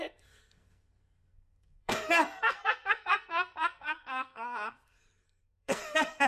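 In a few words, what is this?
laughter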